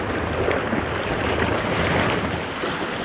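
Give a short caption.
Small sea waves washing against a rocky shore.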